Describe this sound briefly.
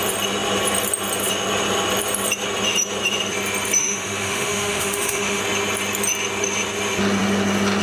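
Metal lathe running while a grooving tool cuts a retaining-ring groove into a turned steel shaft. It gives a steady motor hum with a thin high whine from the cut and scattered small ticks of chips.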